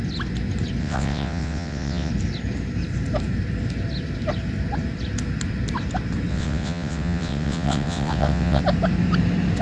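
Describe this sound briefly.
Grey francolin giving scattered soft, short clucks while foraging.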